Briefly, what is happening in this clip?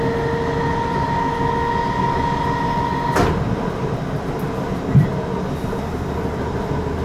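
Class 455 electric multiple unit heard from inside a carriage while running: a steady rumble of wheels on rail, with a whine of several steady notes from the traction motors.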